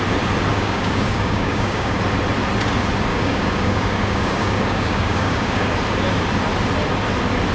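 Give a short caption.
Street traffic: cars driving past on the road below over a steady low hum.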